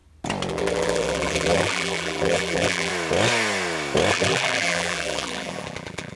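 An engine starts suddenly about half a second in and is revved in about six quick throttle blips. Each blip jumps up in pitch and then falls away slowly over the running note.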